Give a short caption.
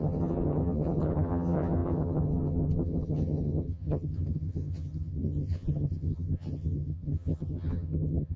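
Loud, gusty wind buffeting the phone's microphone, with crunching footsteps on snow and rock under it.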